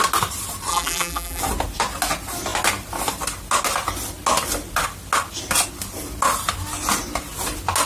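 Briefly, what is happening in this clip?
Metal spoon scraping fruit yogurt out of small plastic cups.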